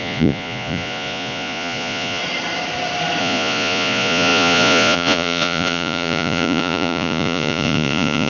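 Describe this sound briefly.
Class 717 Siemens Desiro City electric multiple unit approaching and running past close by.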